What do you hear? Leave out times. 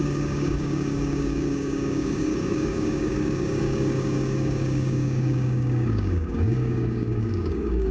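Motorcycle engine heard from the rider's seat over wind noise.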